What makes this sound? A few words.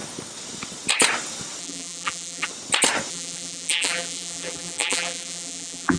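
staple gun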